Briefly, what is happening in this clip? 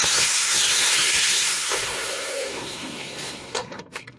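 Electric angle grinder with a wire brush, pressed against a metal bench vise: a loud rasping hiss whose pitch wavers under the load.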